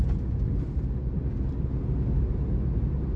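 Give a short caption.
Steady low road noise of a car cruising on a concrete toll road, heard from inside the car: tyre rumble on the concrete with engine hum.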